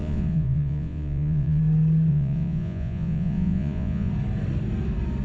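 Toyota Corolla's 1.8-litre 7A-FE four-cylinder engine pulling hard at full throttle, heard from inside the cabin. It drops in pitch about half a second in as it shifts up a gear, then revs steadily higher again.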